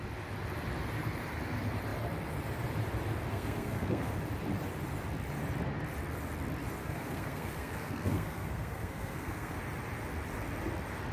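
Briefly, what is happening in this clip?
Steady traffic noise from the elevated highways overhead: a continuous, even wash of road noise with no distinct events.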